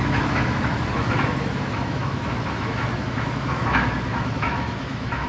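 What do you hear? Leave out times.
Cement concrete mixer machine's engine running steadily, a low hum with irregular clattering over it.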